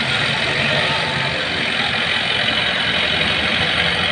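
Engine of an odong-odong road-train tractor unit running steadily at low speed as it pulls its loaded passenger carriage away.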